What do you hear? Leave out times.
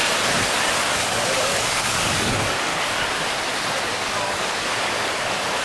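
Sea surf breaking and washing up a sandy beach, a steady rushing noise, with wind buffeting the microphone in low rumbles.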